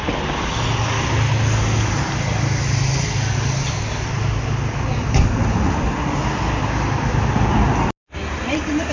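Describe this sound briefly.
Street traffic.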